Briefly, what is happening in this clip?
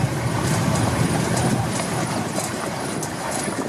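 Open-sided safari vehicle driving on a dirt track: the engine is running under steady wind and road noise, with scattered small knocks and rattles.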